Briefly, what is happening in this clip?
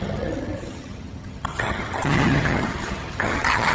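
Table tennis rally: the plastic ball clicking off paddles and table in quick exchanges, echoing in a sports hall.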